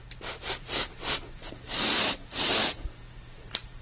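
A person sniffing the air to pick up a smell: a quick run of about six short sniffs, then two long, deep sniffs.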